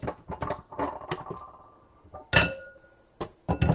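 Mixing bowls and dishes clinking and clattering against each other as they are rummaged through in a lower kitchen cabinet. A quick run of knocks with brief ringing comes first, then one loud clatter about two and a half seconds in, and a few more knocks near the end.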